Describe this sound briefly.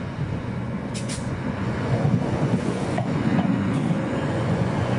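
A train running on the line.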